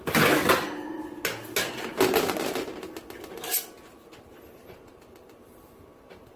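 Metal oven rack and aluminium sheet pan clattering and scraping against each other as the pan goes onto the pulled-out rack, several times over a couple of seconds, ending in a sharp clank about three and a half seconds in.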